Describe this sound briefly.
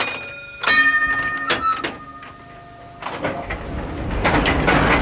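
Vintage electric tram heard from its driver's cab: clicks and knocks from the controls.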